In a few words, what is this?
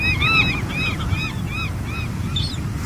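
seagull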